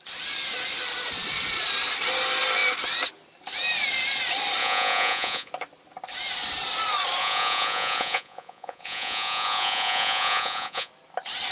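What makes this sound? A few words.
cordless drill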